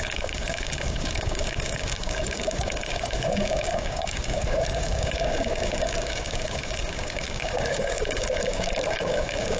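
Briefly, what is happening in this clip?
Underwater sound picked up by a snorkeler's camera.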